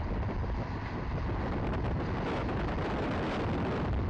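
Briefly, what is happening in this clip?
Truck-mounted drill rig running steadily at full working noise, its engine and drilling machinery very loud without a break.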